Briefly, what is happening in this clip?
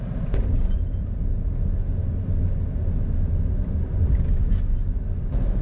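Honda car driving, heard from inside the cabin: a steady low engine and road rumble, with a few faint clicks.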